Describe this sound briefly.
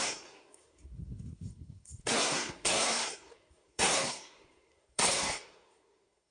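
Pistol shots, about nine, fired at an uneven pace with some in quick pairs, each with a short echoing tail.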